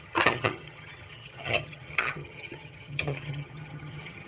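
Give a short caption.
Pork in sauce simmering steadily in a nonstick frying pan.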